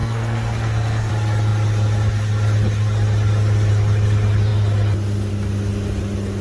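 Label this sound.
outboard motor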